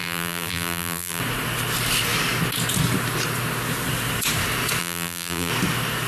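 Yarn and knitted fabric rustling faintly as a yarn end is woven in with a metal darning needle, with a few sharp clicks, two louder ones near the middle, over a steady low hum.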